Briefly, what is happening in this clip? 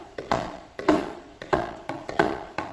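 Small plastic hand-pump pressure sprayer being pumped.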